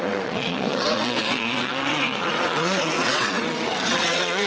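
Motocross bike engines revving on and off as they race over the supercross jumps, more than one engine heard at once, the pitch rising and falling continuously.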